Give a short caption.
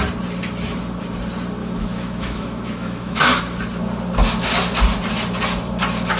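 Kitchen cleaning and handling noises.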